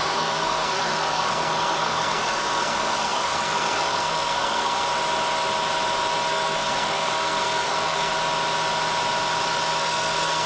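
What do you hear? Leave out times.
CNC Bridgeport milling machine's spindle spinning up.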